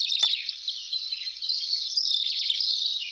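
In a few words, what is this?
birds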